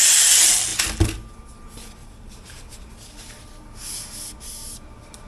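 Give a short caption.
Power tool resurfacing a steel tailor's-shears blade to take off pits and discoloration, running with a steady hiss.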